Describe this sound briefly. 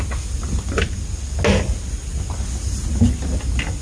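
A screwdriver prying and tapping at the plastic access covers on the back of a Toyota Sienna steering wheel: a few sharp clicks.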